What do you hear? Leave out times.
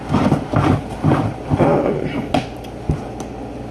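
Handling sounds on a kitchen counter.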